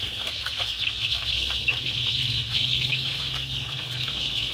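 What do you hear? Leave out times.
A flock of desi chicken chicks peeping without a break, many high calls overlapping.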